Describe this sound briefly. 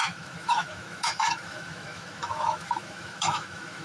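Metal spoon stirring chunks of beef and vegetables in a thick sauce in a stone-coated nonstick wok. Irregular clinks and scrapes of the spoon against the pan, about fifteen in all.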